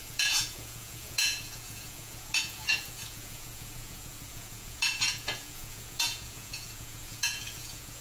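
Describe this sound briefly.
A steel slotted spoon clinking and scraping against a plate and a metal kadai as chopped boiled eggs are scooped in and stirred into frying masala, with a faint sizzle underneath.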